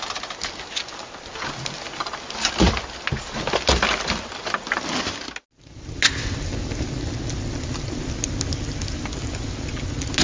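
A few scattered knocks and rustles, then, after a short break, a wood fire burning with a steady low rush and an occasional sharp crackling pop.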